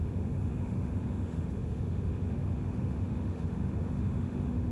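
Steady low rumble of outdoor background noise, with nothing sudden in it.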